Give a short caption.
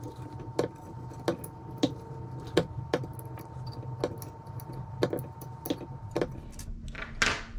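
Hex key clicking and ticking irregularly in the screw heads as a vertical grip's M-LOK rail mount is tightened down.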